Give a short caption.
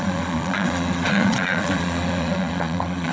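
Komatsu PC200 excavator's diesel engine running steadily, with a series of sharp cracks and snaps as the bucket tears into brush and soil.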